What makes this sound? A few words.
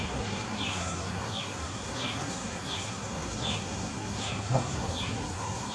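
animal call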